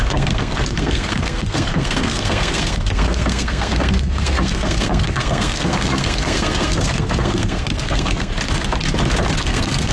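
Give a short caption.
Heavy rain and hail pelting a car's roof and windshield, heard from inside the car: a loud, dense, steady clatter of countless small impacts.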